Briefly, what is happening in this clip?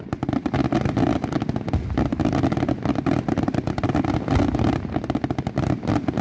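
Daylight fireworks barrage: aerial shells bursting in a dense, rapid run of bangs and crackles.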